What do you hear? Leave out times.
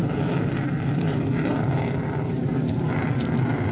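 F-16 fighter jet flying past.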